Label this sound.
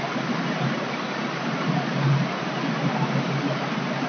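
noise hiss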